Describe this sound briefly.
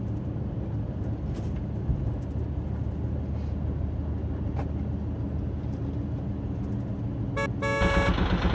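Hino semi-truck's diesel engine running under way with road noise, heard inside the cab.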